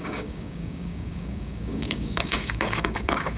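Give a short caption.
Hands handling small plastic hexagonal makeup cases and clay pieces: scattered sharp clicks and crinkly rustles, the loudest clicks coming in small groups.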